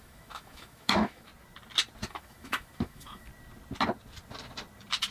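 Screwdriver driving the case screws into the plastic housing of an ACR GlobalFix EPIRB: irregular clicks and short scrapes of the blade turning in the screw heads, the loudest about half a second in.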